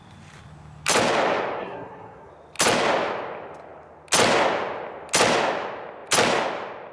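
Five single shots from a Ruger Mini-14 Ranch Rifle in .223, fired one at a time with uneven gaps of one to two seconds. Each report trails off over about a second.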